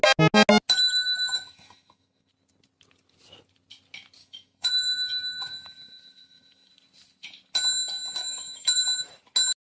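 Chrome service bell struck several times, each strike a bright ring that fades away: one about half a second in, another near the middle, then a quick run of rings near the end that cuts off sharply.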